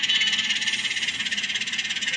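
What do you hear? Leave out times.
Model diesel locomotives and freight cars running past along the track, a steady high-pitched running sound that fades away as the train moves off.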